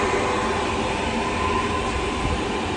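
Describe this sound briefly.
Steady low rumble of background noise with a faint constant hum; no single event stands out.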